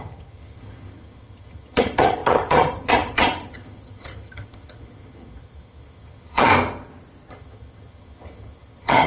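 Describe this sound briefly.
Mallet blows on a chisel chopping waste out of a wooden mortise: sharp strikes in bursts, some single and some in quick runs of three to five, with short pauses between.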